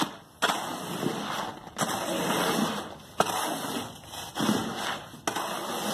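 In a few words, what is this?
wet concrete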